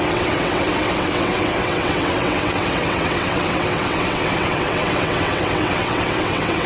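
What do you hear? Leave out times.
Large band sawmill ripping lengthwise through a long log of dry hardwood: a loud, steady sawing noise from the blade and its drive, unbroken throughout.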